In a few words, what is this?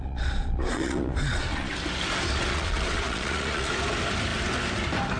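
running water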